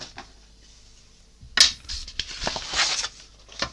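A sharp tap about two seconds in, then a second of rustling as sheets of paper and cardstock are handled and slid onto a cutting mat, and a lighter tap near the end.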